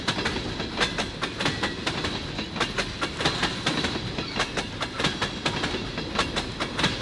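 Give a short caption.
A freight train of empty ethanol tank cars rolling past close by: a steady rumble of steel wheels on rail with a continuous, rapid clickety-clack of wheels over rail joints, and a steady high ring above it.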